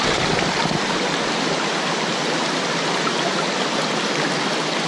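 Steady rush of a shallow creek running over rocks and riffles, with a faint click or two from handling near the start and the end.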